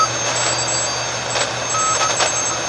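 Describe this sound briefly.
Morse code (CW) signal received by a PreppComm DMX-40 40-meter transceiver: a single keyed tone of dots and dashes at about 15 words per minute, coming in stretches over steady band hiss, as the radio decodes it to text.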